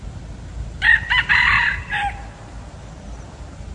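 Red junglefowl rooster crowing once: a short crow starting about a second in and lasting just over a second, ending in a brief clipped final note.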